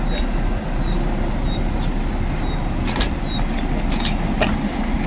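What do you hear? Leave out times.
Steady low outdoor rumble.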